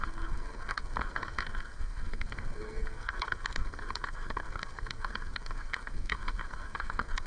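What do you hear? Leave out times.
Noise of a bicycle ride on a wet road in the rain, picked up by the rider's camera: a steady low rumble with many irregular sharp taps and clicks.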